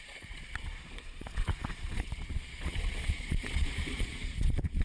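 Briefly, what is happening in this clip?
Riding down an enclosed water slide tube, heard from a camera carried by the rider.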